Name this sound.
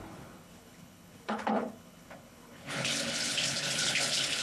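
water tap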